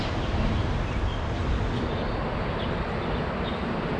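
Steady rumble of road traffic on the highway bridges overhead, with a few faint bird chirps.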